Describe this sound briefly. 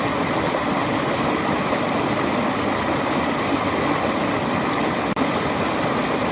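Small waterfall splashing down over rocks into a pool: a steady, unbroken rush of water.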